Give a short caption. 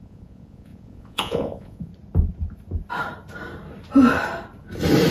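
A woman gasping and breathing hard after gulping fizzy Sprite from a 2-litre plastic bottle.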